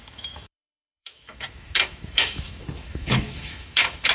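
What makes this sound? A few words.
metal linkage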